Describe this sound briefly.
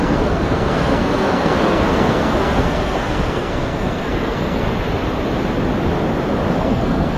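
Steady noise of ocean surf breaking on a beach, with wind on the microphone.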